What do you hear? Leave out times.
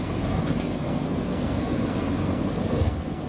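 JCB 3DX backhoe loader's diesel engine running steadily under load as the backhoe arm digs, with a few scattered knocks from the bucket working soil and stones.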